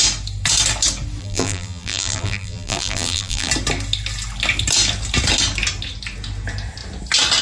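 Popcorn kernels popping in hot oil in a covered stainless-steel pot with a glass lid: irregular sharp pops over the sizzle of the oil, the loudest about four and a half seconds in.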